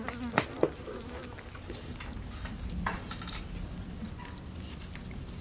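Steady buzzing of flying insects, with a few small clicks and knocks in the first second.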